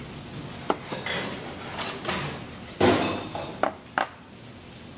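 Tableware clattering: utensils clinking and knocking against dishes in a handful of sharp strikes, the loudest about three seconds in.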